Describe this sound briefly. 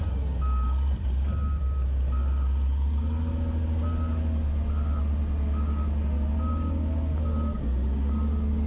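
Caterpillar 950F wheel loader's diesel engine working, its pitch rising and falling as it is revved.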